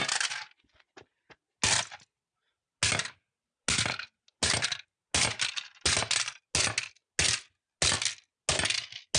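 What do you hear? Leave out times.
A Draytek Vigor 120 ADSL modem's plastic case being smashed to pieces on concrete.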